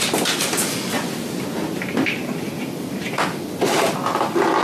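Light handling noise: a few brief clicks and rustles as small plastic and metal parts of the kit and its cardboard box are handled on a table.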